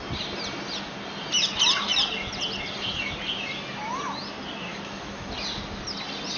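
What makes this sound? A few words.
weaver bird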